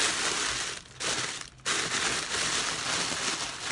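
Tissue paper being crumpled and rustled by hand, with two short pauses about a second in and just before two seconds.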